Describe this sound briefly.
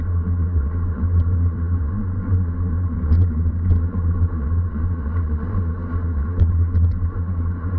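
Wind buffeting a bike-mounted action camera's microphone while riding into strong headwinds, heard as a loud, steady low rumble mixed with road noise. Scattered light clicks and rattles come through it.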